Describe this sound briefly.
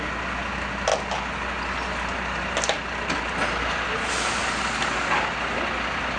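A large vehicle's engine running steadily, with a few sharp clicks and knocks over it.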